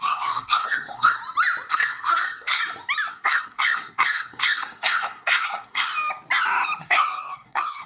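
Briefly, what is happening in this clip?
Four-week-old Weimaraner puppies whining and crying.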